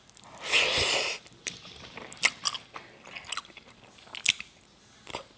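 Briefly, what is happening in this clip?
Close-miked eating with the fingers: chewing soft biryani rice in curry sauce, with many small wet clicks and smacks from the mouth and fingers.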